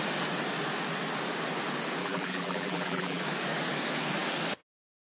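Small mountain waterfall pouring down a rock face onto the rocks below: a steady rush of falling water that cuts off suddenly near the end.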